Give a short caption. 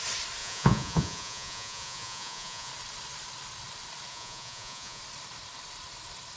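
Dove breast frying in a little oil in a pan.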